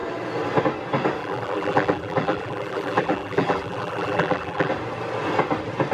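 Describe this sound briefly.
A train running with a rhythmic clickety-clack of wheels over rail joints.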